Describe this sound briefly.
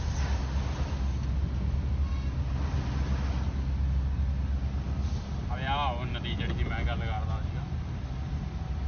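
Steady low engine and road rumble heard inside a moving truck's cab.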